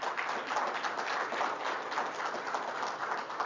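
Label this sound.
applause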